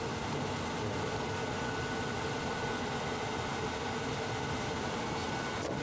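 A 12-volt blower starting up with a rising whine, then running steadily at full speed, pushing air through RV air-conditioning ductage with a steady rush of air and a thin whine. One sharp knock about five and a half seconds in.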